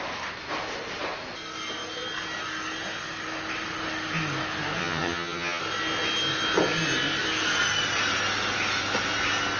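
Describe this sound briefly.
Hands-on work on a scooter in a repair workshop: scattered clicks and knocks of plastic body panels and parts being handled, over a steady machine hum.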